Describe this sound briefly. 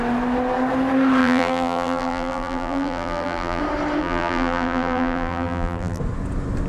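Modified Nissan GT-R engines with aftermarket exhaust, heard from a neighbouring car as they drive and accelerate, the pitch climbing with the revs.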